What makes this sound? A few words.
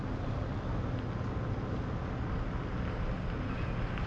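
wind noise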